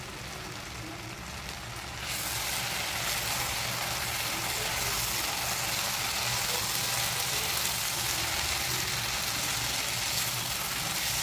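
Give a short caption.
Potato chunks frying in spiced oil in a nonstick wok.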